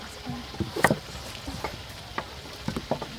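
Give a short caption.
Knives slicing pineapple and vegetables on thick wooden chopping blocks: a few scattered knocks of the blades hitting the wood.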